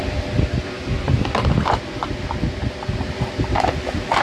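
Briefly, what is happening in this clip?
Red plastic pencil box with broken hinges being handled: sharp plastic clicks and taps as the lid is closed and taken off.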